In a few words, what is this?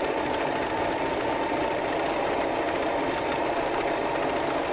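sewing machine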